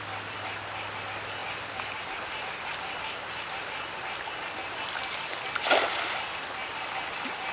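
Shallow creek water running steadily over rocks. About five and a half seconds in, a single loud splash as a thrown cast net lands on the water.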